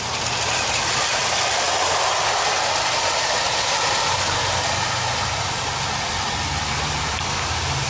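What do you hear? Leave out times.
Two Hornby O gauge clockwork 0-4-0 locomotives, a tank engine and a tender engine, running double-headed with a goods train on tinplate track. Their spring-driven clockwork motors whir and the wheels and wagons clatter on the rails, getting louder and softer as the train passes.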